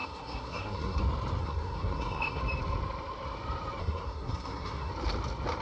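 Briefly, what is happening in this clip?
Two-wheeler riding slowly along a dirt track: a low, steady rumble of engine and wind.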